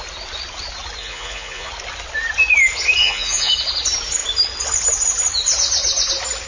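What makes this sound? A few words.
birds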